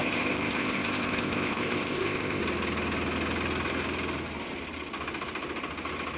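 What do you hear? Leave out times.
Swaraj 855 FE tractor's three-cylinder diesel engine running steadily close by as the tractor moves with a loaded gravel trailer.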